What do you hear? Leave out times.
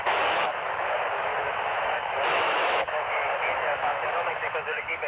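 Handheld FM transceiver's speaker hissing with the IO-86 satellite downlink: a steady rush of band-limited static with weak signals fading in and out.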